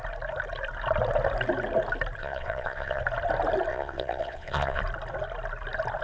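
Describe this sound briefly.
Water rushing and gurgling around a GoPro Hero3's waterproof housing, heard from underwater beneath a moving kayak, with a few low knocks.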